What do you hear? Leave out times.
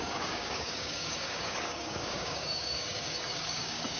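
Stick vacuum cleaner running steadily, its motor giving a faint high whine over the rush of air.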